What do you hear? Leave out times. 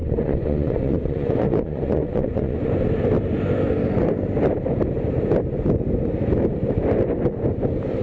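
Motorcycle engine running steadily while riding on the road, with wind buffeting the microphone.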